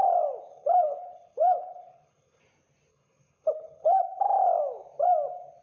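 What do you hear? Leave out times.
Spotted dove cooing: five loud phrases of four or five quick, rounded coo notes each.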